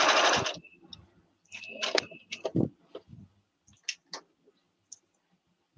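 A sewing machine running a short burst of stitches for about a second, then a shorter burst about one and a half seconds in, with scattered clicks and knocks between.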